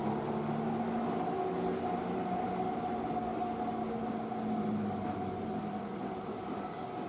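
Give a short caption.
Mitsubishi Fuso heavy truck's diesel engine labouring uphill at a steady pitch, a sustained drone.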